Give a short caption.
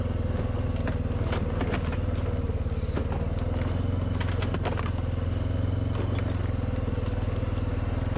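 Four-wheeler (ATV) engine running steadily under way, with dry twigs and brush snapping, crackling and scraping against the machine several times.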